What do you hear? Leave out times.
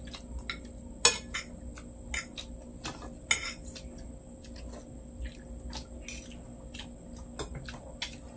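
Spoons and forks clinking and scraping against ceramic plates and bowls while people eat, in scattered light taps.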